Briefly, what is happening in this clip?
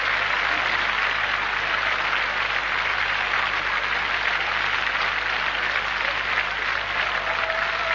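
Live cabaret audience applauding steadily in a long, unbroken round that follows a punchline.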